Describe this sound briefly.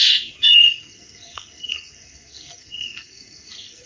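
A small bird chirping.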